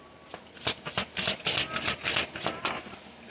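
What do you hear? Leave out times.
A deck of oracle cards being shuffled by hand.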